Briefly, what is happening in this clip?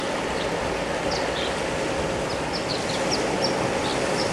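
Steady rushing outdoor noise with small birds chirping repeatedly, while a 2008 Toyota Tacoma pickup approaches slowly over a wooden bridge, its engine hum growing gradually louder.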